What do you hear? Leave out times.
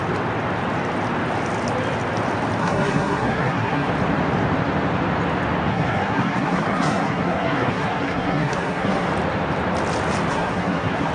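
Steady rush of wind and water at the harbour shore.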